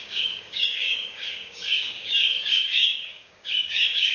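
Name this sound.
budgie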